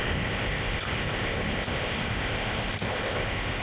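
Three faint computer mouse clicks, spaced about a second apart, over quiet room tone.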